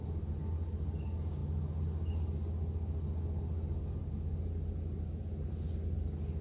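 Insects chirring steadily in a fast, even pulse, over a low steady rumble.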